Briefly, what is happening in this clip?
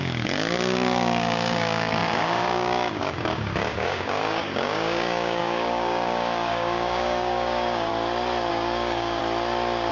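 2015 Can-Am Renegade 1000's V-twin engine barking through a dual Two Brothers exhaust, revving hard and dropping back again and again under full-throttle bursts.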